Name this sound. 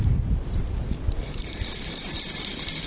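wind, fly reel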